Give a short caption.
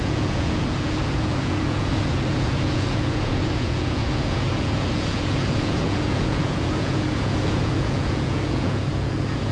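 A steady mechanical hum under a rushing, wind-like noise, unchanging throughout.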